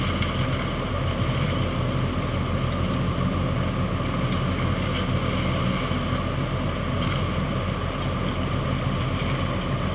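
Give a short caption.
Four-wheel-drive truck engines running and revving as they drive off-road.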